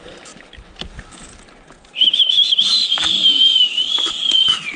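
A long, high whistle that starts about two seconds in and holds on one pitch with a slight waver; faint clicks and rustling come before it.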